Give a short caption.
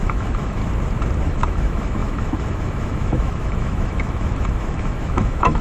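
Steady low rumble and hiss of wind on a trail camera's microphone.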